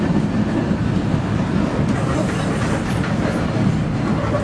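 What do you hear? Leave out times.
Narrow-gauge diesel locomotive running steadily along the line, heard from its cab: a constant engine drone with the wheels clicking over the rails.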